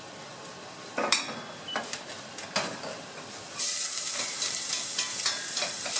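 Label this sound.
frying onions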